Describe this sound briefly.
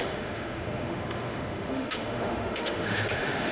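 Japanese station IC-card charge machine taking in banknotes: sharp clicks and clunks from the note slot over a steady background hum.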